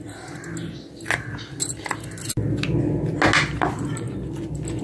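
Set homemade chocolates popping out of a silicone mould and dropping onto a plate: a handful of light taps and clicks, the loudest pair about three and a half seconds in.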